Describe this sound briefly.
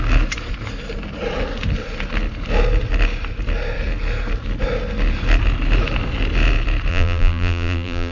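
Mountain bike rolling fast along a dirt singletrack: wind rumble on the camera microphone, tyre noise over dirt and leaves, and the frequent clicks and rattles of the bike over bumps.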